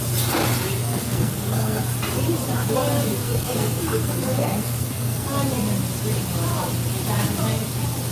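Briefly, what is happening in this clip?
Diner background: a steady frying hiss from the grill, with dishes and cutlery clinking now and then and a few sharper clinks. Under it run a low steady hum and faint distant voices.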